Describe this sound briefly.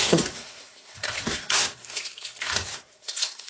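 Masking tape and paper masking being peeled off a spray-painted 3D-printed plastic prop and crumpled, giving an irregular run of crinkling and short tearing strokes.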